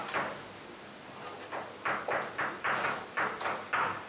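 Chalk writing on a blackboard: a string of short taps and scratches as symbols are written. One sharp stroke comes at the start, and after a quieter second or so a quick run of about seven more follows.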